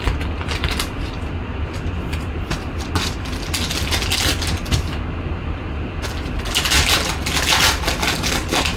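Trading cards flicked and slid through by hand, then a 2018 Panini Contenders football foil pack torn open about six seconds in, its wrapper crinkling for a couple of seconds as the loudest sound.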